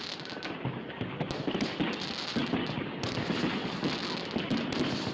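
Fireworks going off: rapid, continuous crackling and popping of many small bursts, growing busier about one and a half seconds in.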